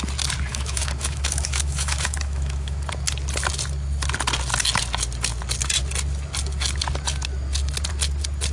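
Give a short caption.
A knife scraping the scales off climbing perch, a fast irregular run of scratchy clicks, over a steady low hum.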